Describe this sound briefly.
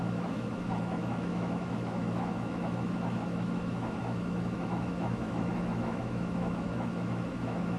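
A steady low hum with a faint hiss, unchanging throughout, with no distinct events.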